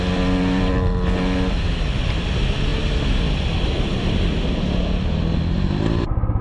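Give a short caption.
Dirt bike engine at high revs, its pitch climbing again and again as the rider accelerates and shifts up through the gears. It is heard from the rider's helmet camera with wind noise, and the audio cuts abruptly a few times.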